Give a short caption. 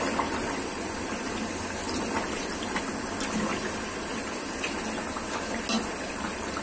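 Pot of salted vinegar brine with diced aubergine simmering and bubbling quietly while a wire skimmer stirs through it.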